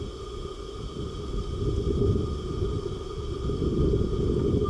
Atkočiškės, Lithuania, in empty beer can